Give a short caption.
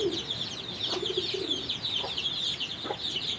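A brood of chicks peeping rapidly and continuously, with a hen's repeated low clucks underneath.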